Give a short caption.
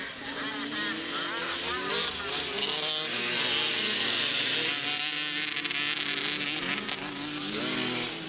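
Several small two-stroke youth motocross bikes racing past on a grass track, their high buzzing engines revving up and down and overlapping as they go through the corner and accelerate away.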